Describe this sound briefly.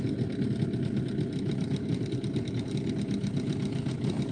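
Small boat's outboard motor running steadily at an even speed, pushing the boat along.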